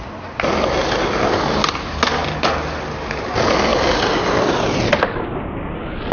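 Polyurethane skateboard wheels roll on concrete pavement, with a few light clicks along the way. Then come sharp clacks of the board, the loudest a little over a second before the end as the board comes down hard during a flip trick, and one more shortly after.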